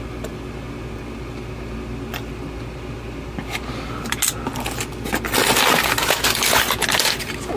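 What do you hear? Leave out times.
Rummaging by hand in a cardboard box of sewing machine needle packets and loose needles.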